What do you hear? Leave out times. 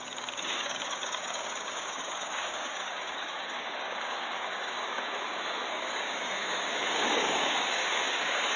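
Gauge 1 live-steam model locomotive passing close with its train.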